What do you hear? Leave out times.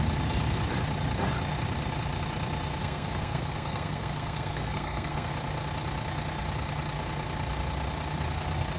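Diesel engines idling with a faint steady high tone over them.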